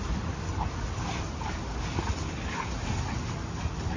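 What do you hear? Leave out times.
XL American Bully puppies play-fighting on grass: faint, scattered short growls and yips over a steady low rumble.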